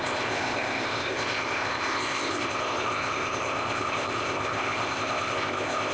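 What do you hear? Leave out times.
Metal lathe running steadily, spinning a spool to wind copper-coated MIG welding wire onto it: a continuous mechanical running noise over a low motor hum.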